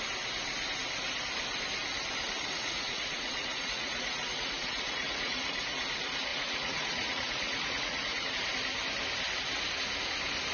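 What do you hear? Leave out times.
Band sawmill blade cutting lengthwise through a teak beam: a steady, even sawing hiss with the machine running underneath.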